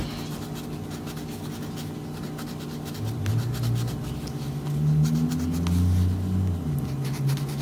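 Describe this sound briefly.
Wax crayon scratching on coloring-book paper in back-and-forth strokes.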